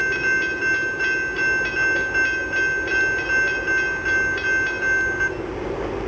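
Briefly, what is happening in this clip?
Approaching freight train with a steady low rumble and wind noise.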